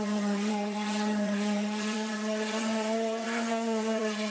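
An electric power tool's motor running steadily: a constant hum with a clear pitch and overtones.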